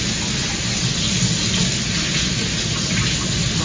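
Kitchen sink faucet running steadily while hands are washed under the stream.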